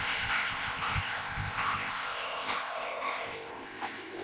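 Three-wheeled ATV engine running as it is ridden across a grass field, its pitch rising and falling again and again as the throttle is worked.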